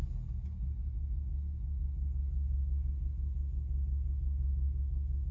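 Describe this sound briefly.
Keys jangling and a few clicks.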